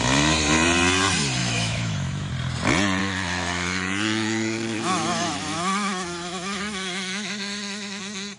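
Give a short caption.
Dirt bike engines revving hard as they ride the track, the pitch climbing and dropping again and again with throttle and gear changes.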